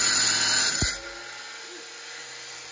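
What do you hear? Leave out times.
Electric grinder running at high speed, cutting into the steel shell of a small compressor.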